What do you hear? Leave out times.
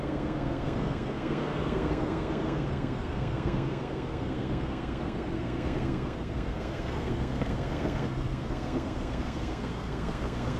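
Nissan Pathfinder R51 engine running steadily as the 4x4 crawls a rocky mountain track, over a low rumble.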